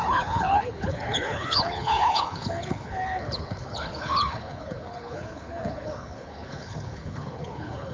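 Basketball shoes squeaking on a hardwood court, short rising and falling squeaks clustered in the first half, with a basketball bouncing and spectators' voices throughout.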